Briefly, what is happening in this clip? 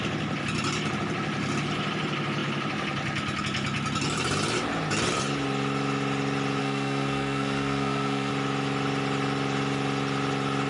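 Yanmar three-cylinder 13 hp marine diesel engine being test-run.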